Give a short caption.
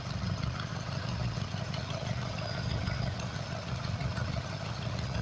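Riding lawnmower engine running steadily with a deep grumble.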